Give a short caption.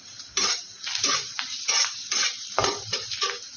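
Sliced onions with turmeric and salt sizzling in oil in a kadai while a steel spatula stirs and scrapes them.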